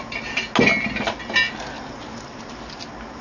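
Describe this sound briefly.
Hand tools knocking and clinking against metal parts while an old monitor is pried apart: a few sharp knocks.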